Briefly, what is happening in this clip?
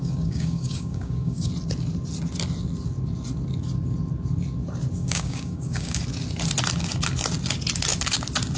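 Basketball trading cards and their plastic cello-pack wrapper being handled.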